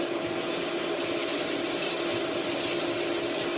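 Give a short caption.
Water running steadily through the reconnected, repaired heat exchanger manifold of a Hayward H350FDN pool heater during its leak test, a constant rushing with a steady hum underneath.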